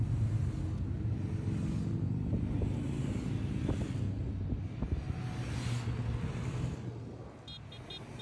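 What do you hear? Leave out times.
A procession of motorcycles of mixed types, sportbikes and a big touring cruiser among them, riding past one after another at road speed. Each engine note swells and falls away as it passes.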